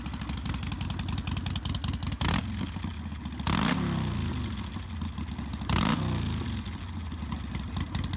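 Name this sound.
motorcycle exhaust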